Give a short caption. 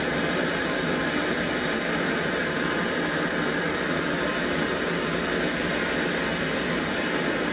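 Handheld gas torch on a yellow fuel cylinder burning with a steady hiss, its flame heating a brass fuel tank for brazing.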